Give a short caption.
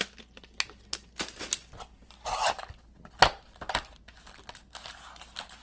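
Packs of Panini Mosaic basketball trading cards being torn open, with the wrappers crinkled.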